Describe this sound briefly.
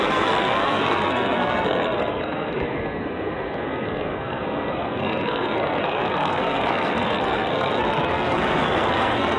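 Steady rush of airflow over the onboard camera of a Valenta Dragon RC model glider in flight.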